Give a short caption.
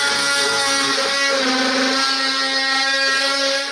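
Handheld cordless power tool running continuously at a steady pitch while cutting into hardwood floorboards.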